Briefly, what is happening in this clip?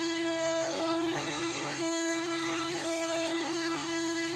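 Wood-Mizer WM4500 industrial band sawmill running and sawing through a log with a steady, even whine.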